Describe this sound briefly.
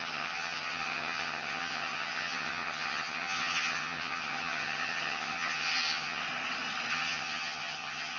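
Mountain bike rolling fast down a dirt forest trail: steady tyre noise and rattle of the bike, picked up through an action camera's case, with a few sharp knocks from bumps in the trail.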